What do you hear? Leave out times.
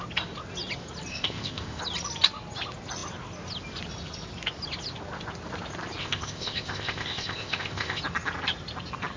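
Small songbirds chirping and twittering all through, many short high chirps.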